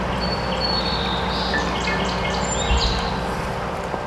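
Birds chirping and calling in short high notes over a steady low background hum.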